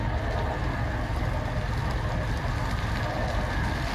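Steady low rumble of a car's engine and road noise heard from inside the cabin, with no distinct events.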